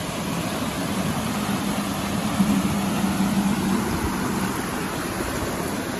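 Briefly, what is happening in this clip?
Shallow woodland creek rushing over rocks and small cascades, a steady wash of water noise.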